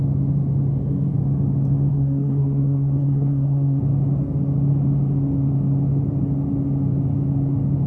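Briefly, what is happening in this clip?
Cabin noise of a Pilatus PC-12 single-engine turboprop climbing after takeoff.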